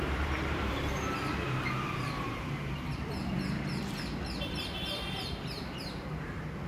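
Rose-ringed parakeet calling in a rapid series of short, shrill, falling chirps, about three a second, starting about three seconds in and lasting about three seconds, over a steady low rumble of traffic.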